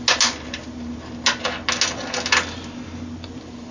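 Small parts clicking as they are handled: a black skateboard wheel and steel ball bearings knocking together and against a metal workbench, two sharp clicks about a third of a second in and a few lighter ones around the middle. A faint steady hum runs underneath.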